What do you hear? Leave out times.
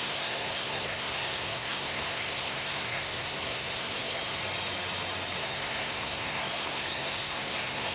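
Homemade band sawmill running steadily while sawing a large mahogany log into boards: a loud, steady high-pitched hiss of the band blade with a low machine hum underneath.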